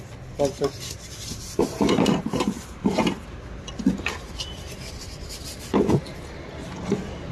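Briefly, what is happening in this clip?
Packing being rummaged through in a cardboard box: foam sheet and straw rustling, cardboard scraping, and light knocks of loose plastic trim parts, in irregular bursts.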